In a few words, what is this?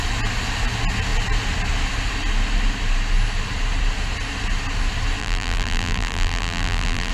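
wind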